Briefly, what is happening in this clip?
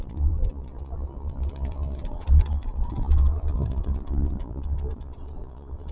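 Wind buffeting the microphone of a moving scooter, with road rumble and a scatter of small rattling clicks.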